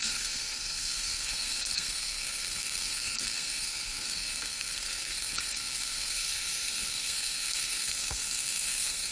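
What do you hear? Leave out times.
Vegetables sizzling and frying in an aluminium wok as they are stirred, a steady hiss broken by a few sharp clinks of the metal spatula against the pan.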